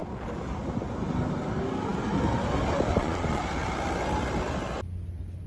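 Forklift engine running as the truck drives along, a steady mechanical noise with a few knocks; it cuts off suddenly about four and a half seconds in.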